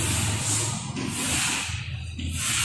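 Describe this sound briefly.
Chalk scraping on a blackboard as long straight lines are drawn.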